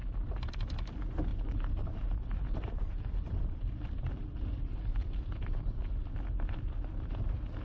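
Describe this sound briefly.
Mountain bike rolling along a gravel trail: the tyres crunch and crackle over loose stones over a steady low rumble.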